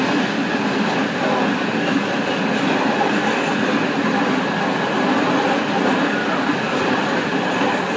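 Passenger train running along the rails at speed, heard from inside the rear of the train: a steady, even rolling noise of wheels on track.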